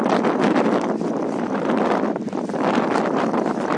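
Wind buffeting the microphone on an open seafront: a loud, steady rushing noise that swells and eases every couple of seconds.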